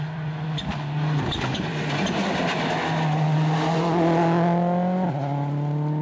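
The Ford Focus WRC rally car's turbocharged four-cylinder engine at full throttle as it passes close by. The revs climb and then drop at two gear changes.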